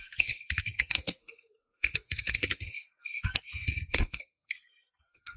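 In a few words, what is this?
keyboard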